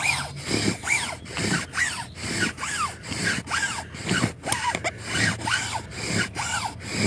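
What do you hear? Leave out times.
Wooden spindle of a spring-pole sapling bow drill turning back and forth in a wooden hearth board.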